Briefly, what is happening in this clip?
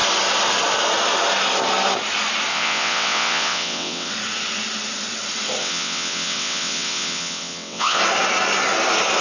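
CNC plasma table's torch cutting 16-gauge sheet steel: a loud, steady hiss of the arc and air.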